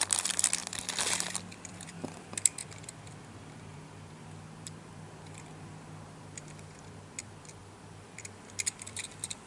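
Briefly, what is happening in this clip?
A small cardboard toy-car box being handled and opened, with scattered sharp clicks and taps.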